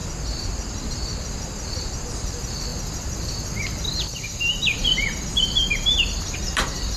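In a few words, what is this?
songbird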